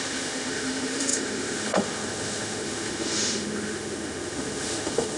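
Low steady hum of an idling vehicle engine, with one sharp click about one and a half seconds in and a softer one near the end.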